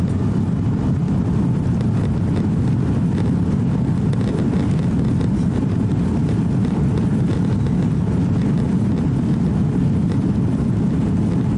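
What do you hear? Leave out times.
Cabin sound of an Airbus A330-300 with Rolls-Royce Trent 700 engines, heard from a window seat. The engines first run at low taxi power with a steady hum.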